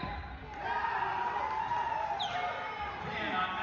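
Spectators' voices in a gymnasium: several people calling out and talking over one another, with a dull thump near the start.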